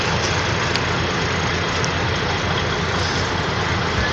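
Steady low rumble of idling vehicle engines.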